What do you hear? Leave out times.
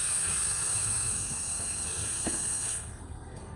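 Steam wand of a Gaggia two-group commercial espresso machine opened to vent steam.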